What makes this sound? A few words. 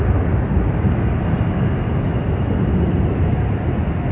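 engine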